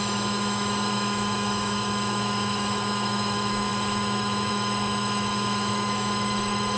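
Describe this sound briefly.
Parkside PHLGA 20-Li A1 cordless hot air gun running on its half-power setting: a click.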